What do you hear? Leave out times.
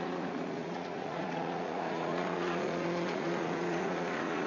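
Several big-rig racing trucks' engines running hard on a dirt oval, their pitch rising and falling as they throttle through the turns.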